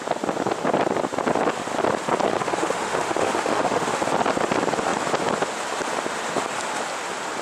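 Wind buffeting a camera microphone held out of the window of a moving car: a rough, crackling rush that eases off over the last few seconds.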